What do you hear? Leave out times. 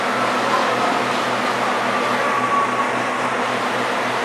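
Diesel locomotive running and moving slowly.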